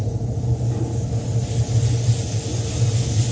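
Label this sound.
airbrush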